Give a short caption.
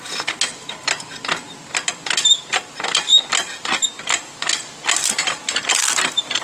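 Manual hydraulic log splitter being pumped by hand.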